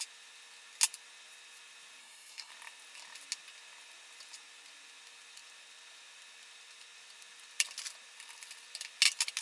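Sparse light clicks and taps from hands handling small laser-cut wooden parts, a servo and screws: one sharp click about a second in and a cluster near the end, over a faint steady hum.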